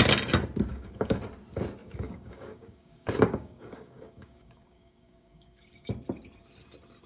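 Hard plastic clicking and knocking on a glass bottle as a 3D-printed wrench twists the cap off a Kikkoman soy sauce dispenser and a plastic funnel is set in its neck, the loudest knocks about a second and three seconds in. It then goes quieter, with a couple of soft knocks, and soy sauce starts pouring into the funnel near the end.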